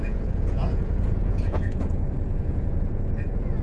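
Moving tour bus, heard from inside the cabin: a steady low engine and road rumble.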